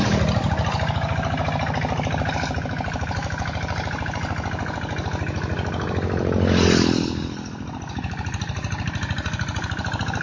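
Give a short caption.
Kubota two-wheel hand tractor's single-cylinder diesel engine running under load, churning through flooded paddy mud.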